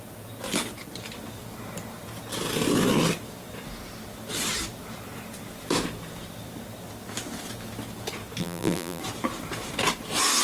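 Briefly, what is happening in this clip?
Cardboard shipping case being opened by hand.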